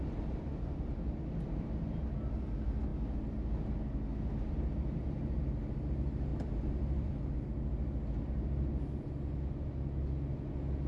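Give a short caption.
Engine and tyre noise of a vehicle cruising at highway speed, a steady low drone heard from inside the cab.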